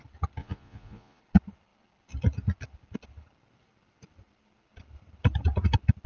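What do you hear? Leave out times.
Computer keyboard typing: quick flurries of keystrokes with short pauses between them.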